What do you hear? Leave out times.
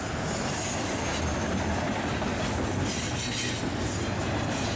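Double-stack intermodal freight cars rolling past: a loud, steady rumble of steel wheels on rail. Over it come repeated high-pitched wheel squeals and the clack of wheels over rail joints.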